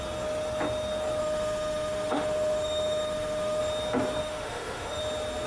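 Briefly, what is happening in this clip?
Corded stick vacuum cleaner running steadily with a steady whine, pushed over a hardwood floor.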